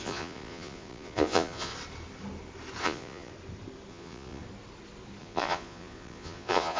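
A sheet of scrapbook paper handled on a wooden tabletop: a few brief, separate rustles and taps, a little busier near the end.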